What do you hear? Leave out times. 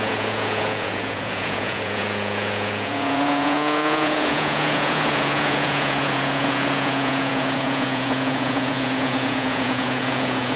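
Motorcycle engine pulling at steady road speed.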